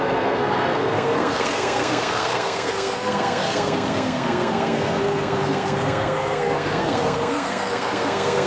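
Super Late Model stock cars' V8 engines at full race pace on a paved oval. Several engine notes rise and fall as the cars run side by side through the turn and onto the straight.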